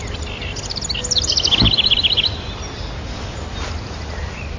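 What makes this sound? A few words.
bird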